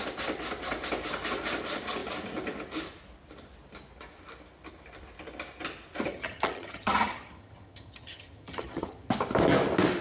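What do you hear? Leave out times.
Hand tools working on a scooter's plastic body panels: scattered knocks and clicks.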